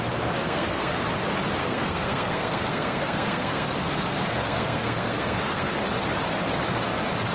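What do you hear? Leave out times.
Creek water rushing steadily over rocks in a shallow riffle.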